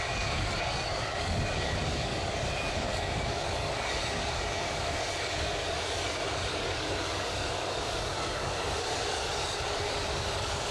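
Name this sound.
jet airliner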